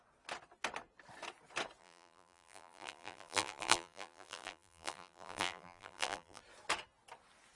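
Irregular clanks and rattles of metal gear being handled and stowed on a work truck's ladder rack and toolbox, the loudest knock about three and a half seconds in.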